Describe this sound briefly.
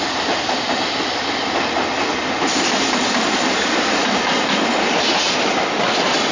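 Freight train of covered wagons rolling through at speed, its wheels clacking over rail joints in an uneven rhythm.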